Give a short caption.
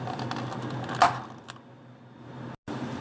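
Drink-making clatter: sharp clinks of ice and knocks of plastic cups and lids, in irregular bursts, over a steady low hum.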